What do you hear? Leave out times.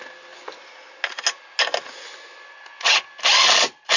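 Plastic-and-metal knee airbag module knocking and clattering as it is worked into place under the dashboard.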